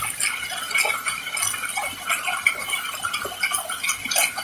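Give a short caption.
Shallow water in a flooded field splashing and dripping: a dense run of small clicks and splashes over a steady outdoor hiss, with one sharper click late on.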